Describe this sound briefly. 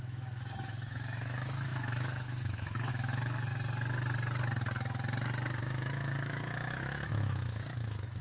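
Motorcycle engine running steadily as the bike is ridden over a rough dirt mountain track.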